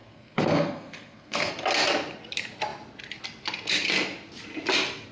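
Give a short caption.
ThinkPad laptops being set down and shifted on a wooden desk.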